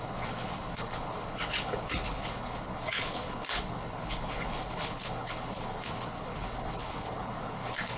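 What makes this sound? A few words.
trading cards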